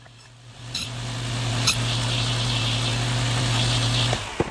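Table saw running, with a walnut board fed across the blade from about a second in to cut a groove along its edge. The cutting noise holds steady for a few seconds, then dies down near the end as the cut finishes.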